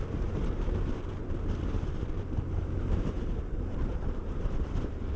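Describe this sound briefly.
Wind rushing over the camera microphone on a motorcycle at highway speed, over the bike's steady engine drone.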